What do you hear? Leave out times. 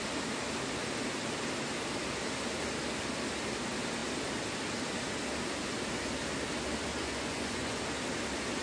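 Water pouring over a small river weir into the pool below.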